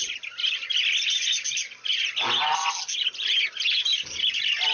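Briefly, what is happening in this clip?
Male budgerigars chattering and chirping almost without pause, with short squawks mixed in, while they flap and splash in a metal water bowl.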